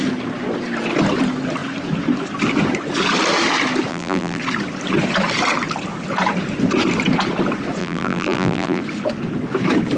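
Small waves slapping and lapping against a fishing boat's hull, with wind on the microphone and scattered light knocks; a longer splashing wash about three and a half seconds in.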